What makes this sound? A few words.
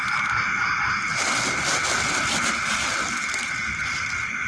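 plastic bag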